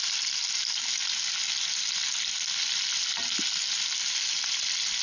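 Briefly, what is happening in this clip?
Sliced potatoes and carrots sizzling in a cast iron skillet over a twig stove: a steady frying hiss, with a few light knocks in the pan.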